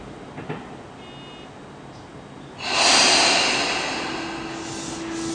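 Electric commuter train's air brakes releasing with a sudden loud hiss that fades over about two seconds, after a short faint beep; a steady motor whine then sets in as the train begins to pull away.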